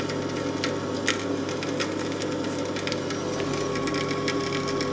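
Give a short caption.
Compact electric screw oil press running, its motor humming steadily with a fine crackle of hemp seeds being crushed in the screw.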